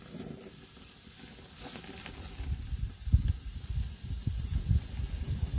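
Bacon-wrapped ground buffalo patties sizzling on the hot grates of a gas grill: a steady hiss, with some low rumbling and a couple of light knocks.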